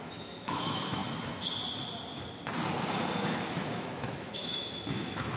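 Volleyballs being hit and bouncing on the court floor, the thuds echoing around a large indoor hall.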